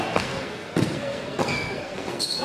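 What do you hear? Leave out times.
Basketball bouncing on a wooden gym court, with sharp knocks throughout, among players' and spectators' voices calling out, all echoing in a large hall.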